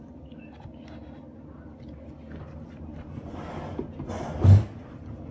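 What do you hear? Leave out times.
Handling noise close to the microphone: rubbing and scraping as hands move slime containers and lids on a table.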